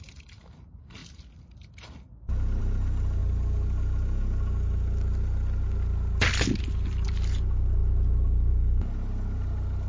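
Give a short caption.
A series of things crushed one after another under a slowly rolling car tyre, giving loud crunches and crackles, among them a packet of biscuits and a pile of peanuts in their shells. A low engine rumble runs between the crunches.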